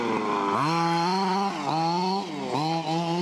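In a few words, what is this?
RC car engine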